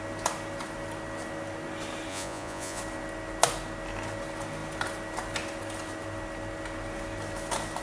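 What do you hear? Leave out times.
Plastic case of an eMachines E732Z laptop being slowly pried apart by hand: scattered clicks and small snaps as its clips let go.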